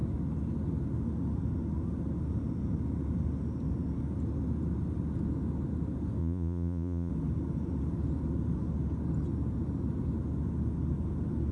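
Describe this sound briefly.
Steady low roar inside the cabin of a Boeing 737-900ER climbing out after takeoff, from its two CFM56-7B27E turbofan engines and the air rushing past the fuselage, heard from a window seat over the wing.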